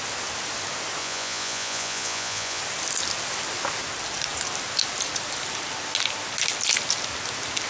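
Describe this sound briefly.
Hands deboning boiled chicken feet by hand: sparse small clicks and snaps.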